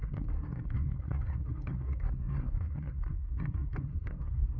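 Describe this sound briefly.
Vehicle driving on a dirt and gravel road, heard from a camera on its front bumper: a steady low rumble of tyres and wind buffeting the microphone, with constant small clicks and rattles of gravel.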